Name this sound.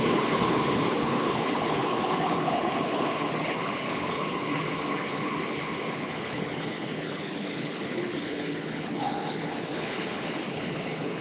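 metro train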